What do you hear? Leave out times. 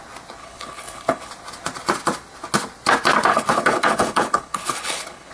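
A sheet of paper rustling and crinkling as it is handled and bent into a chute.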